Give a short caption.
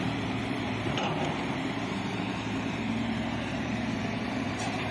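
Diesel engine of a JCB tracked hydraulic excavator running steadily as the machine works in deep mud, a low hum whose pitch changes a few times.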